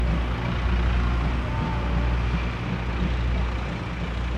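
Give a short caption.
C58 239 steam locomotive and its train moving away, a steady low rumble that slowly fades.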